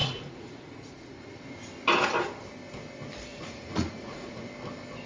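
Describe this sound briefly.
Metal cookware clattering on a gas stove: a pressure cooker and a flat griddle (tawa) being handled and set down, in a series of separate clanks and scrapes.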